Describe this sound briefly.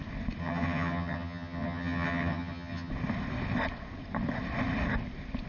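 Sea kayak being paddled on calm water.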